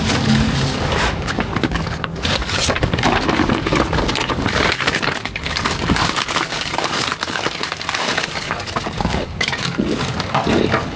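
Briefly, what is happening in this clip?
Thin sheets of kyōgi (paper-thin wood veneer) being torn and split into strips by hand for kindling: a continuous run of small dry snaps, splintering and rustling.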